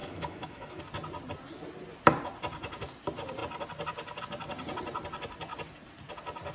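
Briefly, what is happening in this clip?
A coin scratching the coating off a scratch card: rapid, faint rasping strokes.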